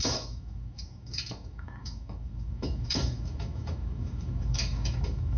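Scattered sharp clicks and taps of a socket wrench working a bolt on a metal radiator guard, the loudest just after the start and another about three seconds in.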